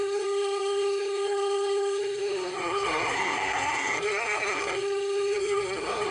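Small CNC router spindle whining at a steady high pitch while its engraving bit cuts into aluminium. A louder, rougher cutting noise joins the whine about two seconds in.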